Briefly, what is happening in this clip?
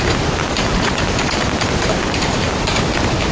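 Typing on a computer keyboard.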